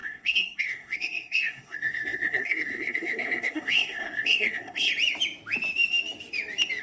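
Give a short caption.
Someone whistling a tune: a run of held high notes that step up and down, some with a fast pulsing flutter, ending with a couple of quick up-and-down swoops.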